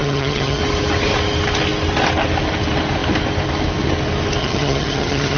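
Floured crappie fillets frying in hot oil in a skillet: a steady sizzle with light crackling, over a faint steady hum.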